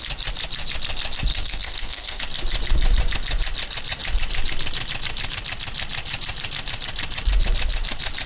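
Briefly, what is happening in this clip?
3D-printed single-cylinder solenoid engine running: the solenoid plunger and its contact switch clicking in a fast, even clatter as the flywheel spins.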